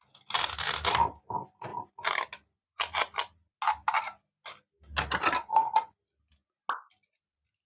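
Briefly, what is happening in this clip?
Wooden toy knife cutting plastic toy fruits on a wooden cutting board: scattered clicks and knocks.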